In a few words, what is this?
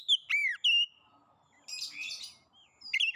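magpie-robin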